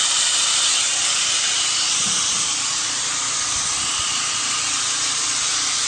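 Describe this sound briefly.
Angle grinder with a diamond saw blade running.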